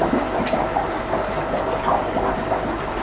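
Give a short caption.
Airlift return outlet running underwater: air-lifted water bubbling and gurgling steadily out of a PVC elbow into the tank, over a steady hum.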